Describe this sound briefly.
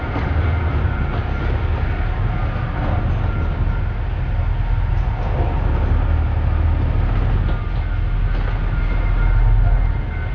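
Alishan Forest Railway diesel locomotive DL51 hauling wooden carriages at slow speed: a steady low engine rumble mixed with wheel noise on the rails.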